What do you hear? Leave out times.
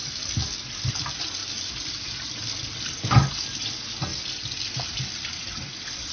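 Kitchen tap running into a stainless steel bowl of water in the sink while a whole raw chicken is rinsed and rubbed by hand.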